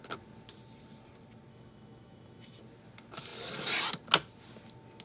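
A Creative Memories paper trimmer's blade carriage slides along its track about three and a half seconds in, a short scraping rasp as the blade cuts through patterned paper. A sharp click follows just after.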